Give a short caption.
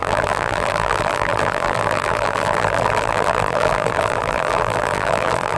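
A 3D-printed braiding machine running: its bobbin carriers travel around the guide track with a dense, steady rattle of fast ticks as the threads are braided into a cord.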